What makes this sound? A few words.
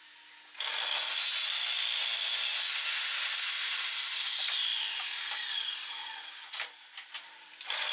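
table saw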